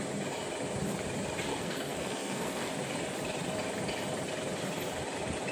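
Forklift engine idling steadily while the truck holds a load on its raised forks.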